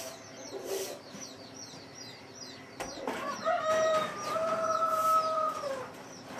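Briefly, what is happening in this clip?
Roosters crowing over and over, about seven long crows spread through the half-minute, some overlapping, with short clucks from hens between them.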